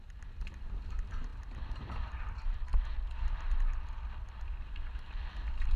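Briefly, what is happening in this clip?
Mountain bike rolling over a dirt trail.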